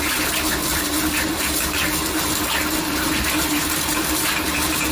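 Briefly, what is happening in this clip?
Large toolchanger 3D printer printing at high speed: its motors buzz and chatter through rapid back-and-forth moves of the print head, over a steady hum.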